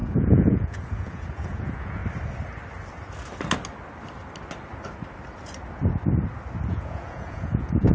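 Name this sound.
wrench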